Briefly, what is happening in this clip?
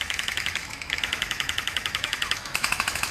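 Electric gel blasters firing full-auto in rapid clattering bursts.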